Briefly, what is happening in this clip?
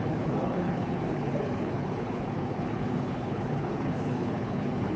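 Steady, loud rumbling noise with a low hum under it, unchanging throughout.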